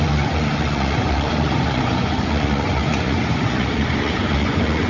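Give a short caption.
MAN fire engine's diesel engine idling steadily, blue lights on, ready to turn out.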